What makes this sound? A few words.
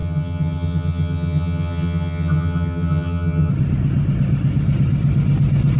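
train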